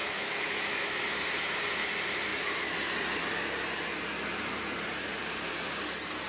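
Karcher K2 Compact 1400-watt electric pressure washer running steadily, its pump humming under the hiss of the water jet spraying onto a wooden decking board and stripping old green paint.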